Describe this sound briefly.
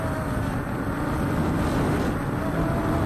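Multirotor drone's motors and propellers whining, several tones wavering up and down in pitch together as it manoeuvres, over a steady rushing noise.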